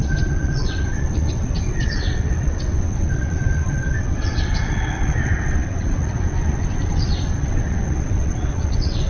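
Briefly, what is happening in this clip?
Outdoor evening ambience.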